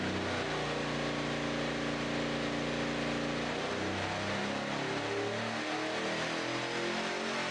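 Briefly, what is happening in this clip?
Supercharged Chevy LSX V8 racing engine running under load on an engine dynamometer.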